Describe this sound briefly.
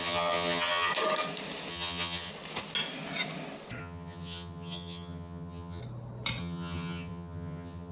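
A spatula scraping and clacking in a frying pan as an omelette is lifted onto a ceramic plate, with oil and butter sizzling in the pan.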